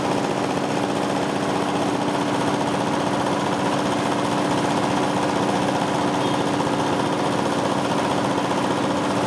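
Small single-cylinder diesel engine running steadily, driving a meat mincer as meat is fed through it.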